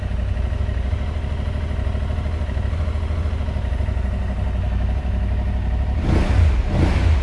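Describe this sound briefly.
Aprilia Tuareg 660's 659 cc parallel-twin engine starts right away and settles into a steady idle.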